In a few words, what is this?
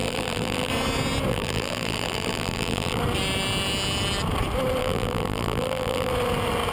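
motorcycle engine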